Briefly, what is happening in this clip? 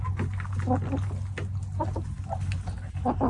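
A small flock of domestic hens clucking in short, soft notes, scattered irregularly as they mill around together.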